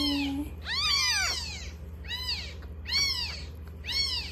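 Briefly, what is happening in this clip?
Newborn kitten, about a week old, mewing over and over.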